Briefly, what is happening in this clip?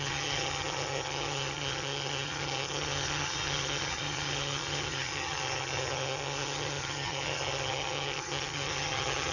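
Brush cutter engine running with a rotary weeder attachment whose tines churn through soil and weeds.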